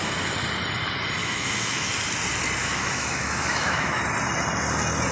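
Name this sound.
road traffic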